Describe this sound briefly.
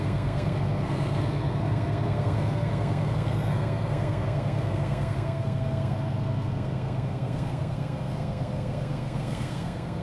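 Mercedes-Benz O530 Citaro G articulated bus heard from inside while under way. The diesel engine drones under load.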